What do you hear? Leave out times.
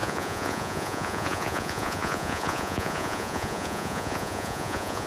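Steady rain falling on wet grass and puddles, an even hiss with scattered ticks of individual drops.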